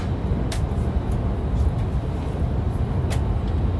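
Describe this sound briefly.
Hayabusa shinkansen running, heard inside the passenger cabin: a steady low rumble with a few light clicks.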